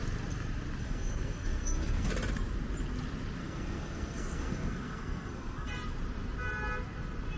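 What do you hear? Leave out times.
City street traffic: a steady rumble of passing vehicles.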